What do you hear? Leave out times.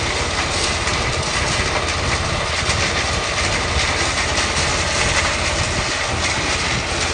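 A construction machine's engine running steadily, with two brief sharp noises.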